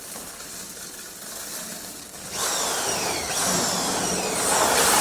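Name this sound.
power tool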